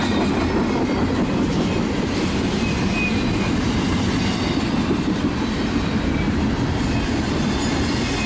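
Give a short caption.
Union Pacific double-stack container train's well cars rolling steadily past at track side: a continuous heavy rumble of steel wheels on rail with clacking over the joints, and faint high wheel squeal now and then.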